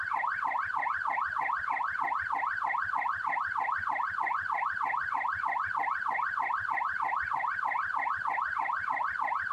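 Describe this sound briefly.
Australian police siren in a fast yelp.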